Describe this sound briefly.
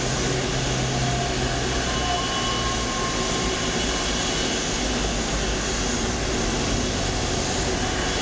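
Steady jet whine and rumble from an Airbus A330 during pushback, with several high steady tones over a continuous roar.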